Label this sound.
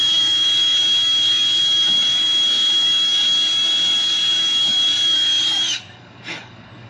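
drill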